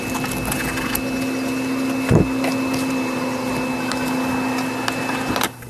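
A steady machine hum with light clicks and knocks of a fillet knife and fish on a fish-cleaning table as a bonito is filleted. One louder knock comes a little under two and a half seconds in, and the hum cuts off suddenly near the end.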